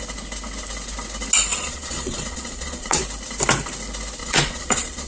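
Small metal leche flan molds clinking as they are handled and set down on a wooden table: about five sharp knocks, the loudest about one and a half seconds in.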